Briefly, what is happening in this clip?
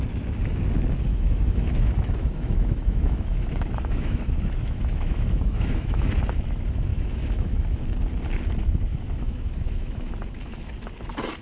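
Wind buffeting the microphone of a handlebar-mounted camera as a mountain bike descends fast on a gravel fire road, tyres rumbling over loose stones with scattered sharp clicks.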